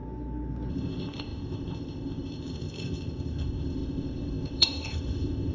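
A metal fork working through a soft baked broccoli, egg and cheese casserole, with faint small ticks and soft sounds, then one sharp clink against the ceramic plate just before four and a half seconds in.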